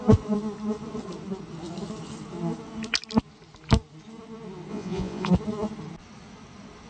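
Flies buzzing close to the microphone, a droning hum that rises and falls in pitch and loudness as they pass, fading out about six seconds in. A few sharp clicks sound over it, the loudest about four seconds in.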